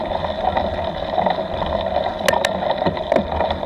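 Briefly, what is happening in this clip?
Steady muffled ride noise of a mountain bike on a dirt track: tyres rolling and the bike rattling, picked up by a bike-mounted camera microphone.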